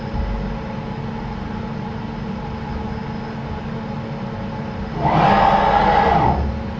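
CNC milling machine's Z axis rapidly retracting after a tool touch-off measurement. The axis drive whines, rising in pitch as it speeds up, holding for about a second, then falling as it slows, over a steady machine hum.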